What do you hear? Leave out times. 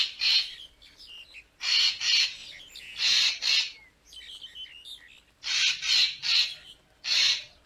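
Racket-tailed treepie calling over and over.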